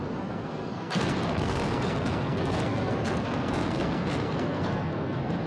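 A rapid string of explosive demolition charges cracking as a high-rise is imploded, starting suddenly about half a second in, then giving way to the rumble of the tower collapsing.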